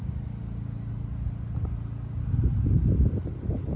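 Supercharged Dodge Charger V8 idling with a steady low hum. About two and a half seconds in, a louder, uneven low rumble takes over.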